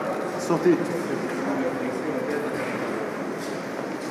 Inside Leviathan (Anish Kapoors installation for Monumenta 2011)
Walking into the monster, people clapping and whistling to investigate (non)echoes.
Paris, France, 16 May 2011, ~18:00